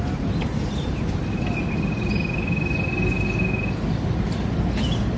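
Insects droning steadily at a high pitch, with a thin high trill lasting a couple of seconds near the middle, over a low steady rumble.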